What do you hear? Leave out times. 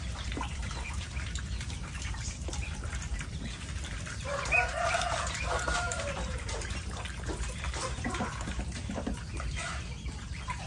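Chickens clucking now and then in a mixed flock of chickens and ducks.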